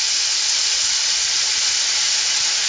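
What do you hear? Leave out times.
Chocolate sauce sizzling on a hot sizzler plate.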